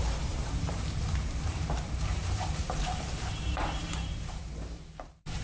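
Egg and shredded cabbage sizzling in a nonstick pan while a spatula stirs and breaks up the eggs, with scattered scrapes and taps against the pan. The sound cuts out for a moment about five seconds in.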